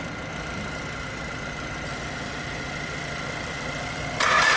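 A low steady hum with a faint high whine and a single click just after the start; about four and a half seconds in, a Mitsubishi Pajero's starter suddenly engages and the engine is cranked with a loud clatter, a cold start after four months standing.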